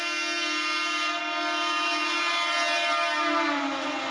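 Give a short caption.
Indian Railways MEMU electric multiple unit sounding a long, loud horn as it runs through the station.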